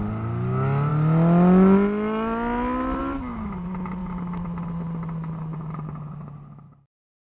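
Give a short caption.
A vehicle engine accelerating, its pitch climbing.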